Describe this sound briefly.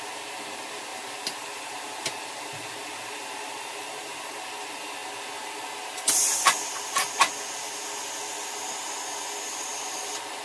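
Stainless steel exhaust tubes being handled and fitted into a metal manifold jig: metal rubbing and light clinks and knocks.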